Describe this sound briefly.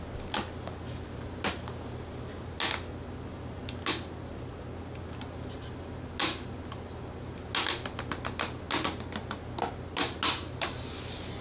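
Metal bench scraper and spatula clicking and tapping on a granite slab while melted chocolate is spread and scraped back together for tempering. Irregular sharp clicks, some in quick runs, over a steady low hum.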